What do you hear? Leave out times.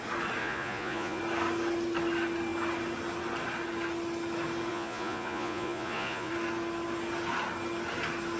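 Ridgid 16-gallon wet/dry shop vacuum running with a steady whine and rush of air, the hose picking up bits of debris off the garage floor in scattered short rattles.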